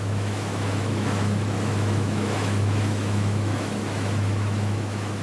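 Motorboat engine running steadily with water rushing and splashing past the hull, and wind buffeting the microphone.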